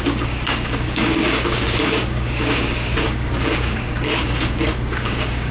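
Crunching and chewing of crunchy coated-peanut snacks close to the microphone, a quick run of crisp crunches in the first couple of seconds, then scattered ones, over a steady low hum.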